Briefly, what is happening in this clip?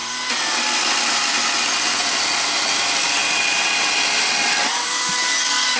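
Two-stroke petrol chainsaw cutting through a wooden plank.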